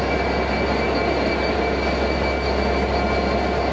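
Class 67 diesel locomotive idling at a standstill: its two-stroke V12 diesel engine gives a steady low drone, with a constant thin whine above it.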